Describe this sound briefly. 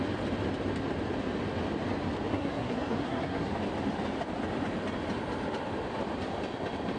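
Empty covered grain hopper cars of a freight train rolling past: a steady rumble of steel wheels on rail, with fine rapid clicking from the wheels over the track.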